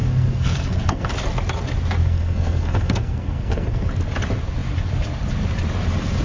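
Twin outboard engines running steadily, a low drone with wind and water noise over it. Scattered sharp clicks and knocks sound through it.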